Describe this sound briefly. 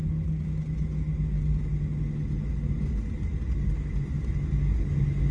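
Cabin noise of a Boeing 737-700 rolling on the ground after landing: a loud, steady rumble from its CFM56 engines and the airframe.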